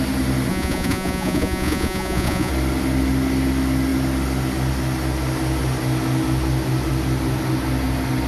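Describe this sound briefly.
Class 170 Turbostar diesel multiple unit's underfloor diesel engines running with a steady drone as the train pulls away, slowly fading.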